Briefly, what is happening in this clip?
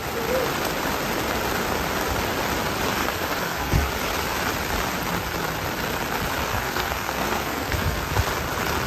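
Steady rain falling on wet pavement and roofs, an even hiss, with a couple of brief low thumps.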